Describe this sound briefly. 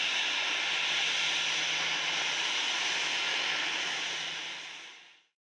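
Jet engines of a taxiing Airbus A319 airliner at low taxi power.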